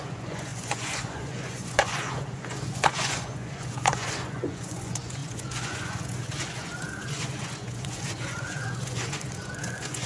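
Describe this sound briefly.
Dry sand and cement lumps crumbled and rubbed between hands in a tub.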